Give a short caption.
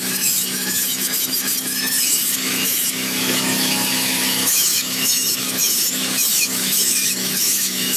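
Modern M2920 electric hand planer running with a steady motor whine while its blades shave a timber beam, giving a continuous rasping cutting noise.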